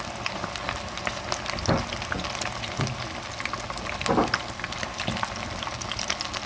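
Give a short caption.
Marinated chicken wings deep-frying in hot oil in a pan: a steady, dense crackle and sizzle. A few louder knocks come through as a slotted spoon turns the pieces.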